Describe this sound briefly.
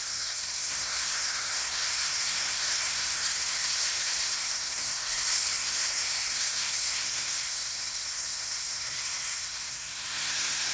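Beef patties heaped with thinly sliced onions sizzling steadily on a hot flat-top griddle as they are pressed down with a metal spatula.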